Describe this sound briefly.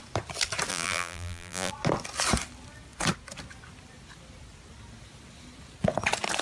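Hands squeezing, pressing and stretching thick slime, making dense runs of crackling and popping clicks, with two short pauses between clips.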